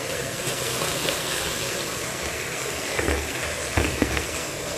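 Sliced onions, dried red chilies and ginger-garlic paste sizzling steadily in hot oil in a pan, with a few light knocks of a steel spoon stirring them about three to four seconds in.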